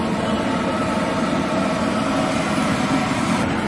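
Batter-coated vadas deep-frying in a large kadai of hot oil, a steady sizzle over a continuous low hum of street noise.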